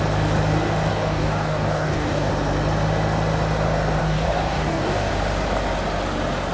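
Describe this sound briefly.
Bobcat A300 skid steer loader's diesel engine running as the machine drives and manoeuvres, its engine note rising and falling with throttle.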